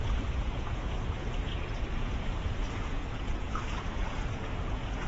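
Light rain falling, steady hiss with scattered small drip ticks over a low rumble; a single sharp tap about three and a half seconds in.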